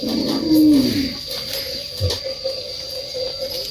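A single low animal call lasting about a second near the start, falling in pitch at its end.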